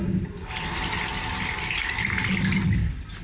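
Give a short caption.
Water from a bathroom tap running and splashing into a sink as a small plastic part is rinsed and scrubbed with a bristle brush under it.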